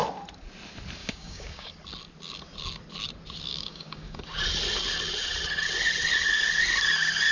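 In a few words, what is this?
engine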